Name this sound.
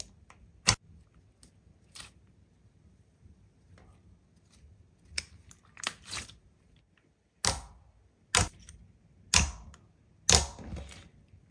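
slime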